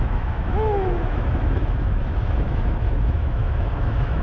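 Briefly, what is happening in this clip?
Heavy wind buffeting the microphone of a 72-volt electric bike at high speed.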